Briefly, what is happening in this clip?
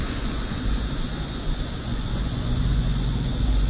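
A motor vehicle passing close on a street.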